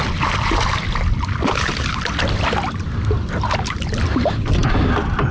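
Hooked fish thrashing at the water's surface: a run of sharp, irregular splashes with water sloshing in between.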